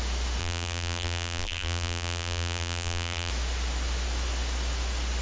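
Steady hiss with a constant low electrical hum from a computer microphone's noise floor, broken by a few faint, short clicks.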